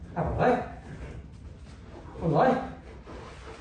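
Two short, loud male shouts, about half a second and about two and a half seconds in, as a heavy atlas stone is lifted off the floor.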